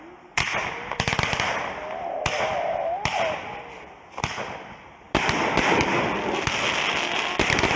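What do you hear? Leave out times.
Fireworks display going off.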